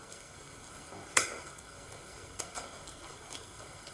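A fork clinking once sharply against a plate about one and a half seconds in, with a few fainter small clicks of cutlery in a quiet room.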